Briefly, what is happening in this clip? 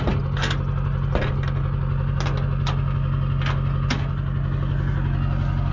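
Pickup truck engine idling steadily while hitched to a loaded livestock trailer.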